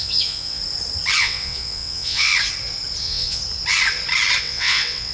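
Wild African grey parrot giving its flight call: a string of about six short, sharp calls roughly a second apart, over a steady high-pitched insect drone.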